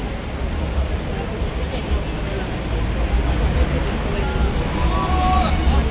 Brabanter Str., Köln, Deutschland - Summer night with rogue fireworks
City street, summer night, people talking, car traffic, cafés, and some people having their (most probably unauthorised) private fireworks. Recorded with Zoom H3-VR, converted to Binaural - use headphones.
Nordrhein-Westfalen, Deutschland